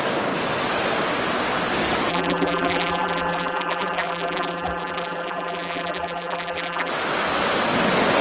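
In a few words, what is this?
sea waves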